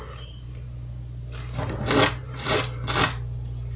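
A piece of circuit board (fiber board) rubbed by hand across a flat sandpaper sanding disc to smooth the edge of a fishing-lure bill. The first half is quieter, then three short sanding strokes come about two, two and a half, and three seconds in.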